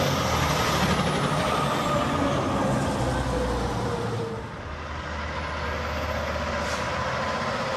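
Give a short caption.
Aerial ladder fire truck running on the road as it drives by, its heavy engine and road noise loudest early on.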